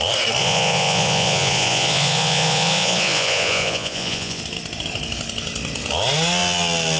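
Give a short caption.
STIHL MS 271 chainsaw's 50 cc two-stroke engine idling steadily.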